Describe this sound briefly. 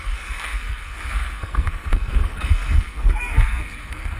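Ice hockey skates scraping and carving across rink ice, heard as a steady hiss.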